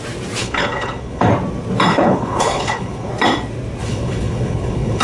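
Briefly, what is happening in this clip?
Metal kitchen tongs clinking and clanking against a stainless steel pot and a glass bowl as pieces of pork are lifted over and dropped into boiling water to blanch. About ten short, irregular clinks.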